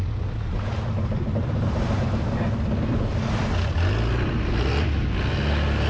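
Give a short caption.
Longtail boat's engine running steadily under way.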